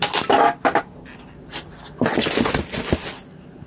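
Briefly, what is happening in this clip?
Plastic packaging bags and the screen's protective film crinkling and rustling in irregular bursts as a new flat-screen TV and its stand are unwrapped.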